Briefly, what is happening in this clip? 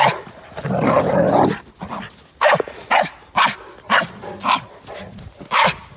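Dogs barking: a couple of barks early on.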